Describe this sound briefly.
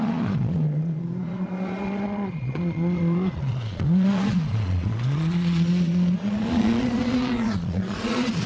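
Rally cars' engines revving hard and going up and down through gear changes, several cars in turn, with the hiss and spray of tyres on the loose stage surface.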